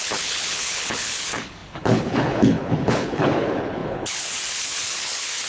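Weco firework rockets going up: a loud rushing hiss of the rocket motors that stops abruptly, a stretch of irregular crackling and popping, then a second loud hiss near the end.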